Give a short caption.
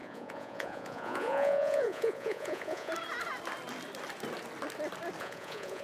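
Audience laughing and applauding, with cheering voices.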